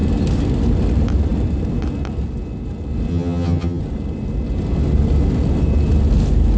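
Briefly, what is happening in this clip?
Airbus A320 jet engines at takeoff thrust, heard from inside the cabin as the airliner speeds down the runway and lifts off. It is a loud, steady roar with a heavy low rumble.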